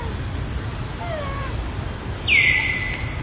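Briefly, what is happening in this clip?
Wild birds calling.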